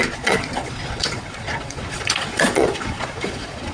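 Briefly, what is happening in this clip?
Plastic clicks and knocks from a wiring harness being handled and pressed into its plastic retaining clip in a car's engine bay: a dozen or so sharp, irregularly spaced clicks.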